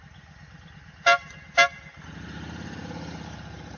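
Two short, loud toots of a vehicle horn about half a second apart, over a motorcycle engine idling. About two seconds in the engine pulls away and runs louder.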